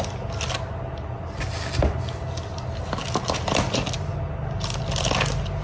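Plastic bags and bubble wrap crinkling as a hand handles packaged phones in a cardboard box, with a few sharp knocks, the loudest about two, three and a half and five seconds in.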